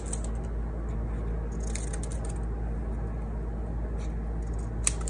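Scissors snipping small squares off a strip of white paper: a few short, sharp snips, the loudest near the end, over a steady low hum.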